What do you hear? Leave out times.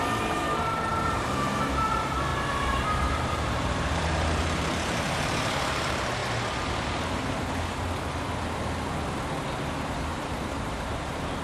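City street traffic.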